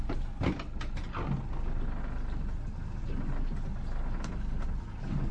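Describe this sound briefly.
An engine running with a steady low rumble, with a few short knocks over it.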